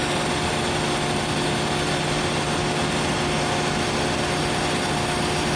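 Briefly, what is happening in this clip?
Low-amperage DC TIG arc (28 A) welding thin 1 mm titanium exhaust tubing: a steady, even hiss with a constant low hum underneath.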